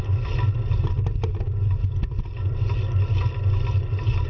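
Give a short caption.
Steady low wind rumble on a handlebar-mounted GoPro's microphone while riding a road bike, with road noise and small rattles through the mount.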